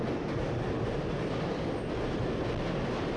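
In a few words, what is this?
subway train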